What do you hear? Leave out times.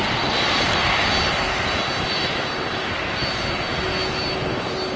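Boeing 767 freighter's two turbofan engines at taxi power.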